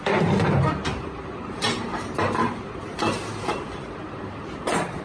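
A string of irregular metallic clanks and knocks, the first two the loudest, from handling a stopped metal lathe: its levers and the cast workpiece in the three-jaw chuck.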